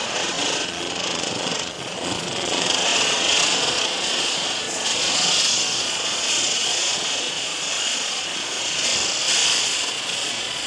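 Ground spinner firework (chakri) whirling on the ground as it burns, giving off a steady, loud, high-pitched hiss as it sprays sparks.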